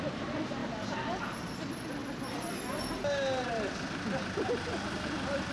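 Street traffic with a car close by and people talking among themselves in the background. About two and a half seconds in, a sudden louder sound with a falling pitch.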